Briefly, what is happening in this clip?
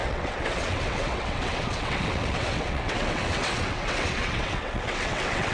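Kovai Express passenger train running at speed across the Kaveri river bridge, heard from on board: a steady, loud rumble with the wheels clattering over rail joints.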